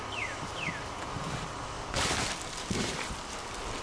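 A wooden-framed sofa dropped from a second-floor landing crashes onto the ground about two seconds in, followed by a couple of smaller thumps.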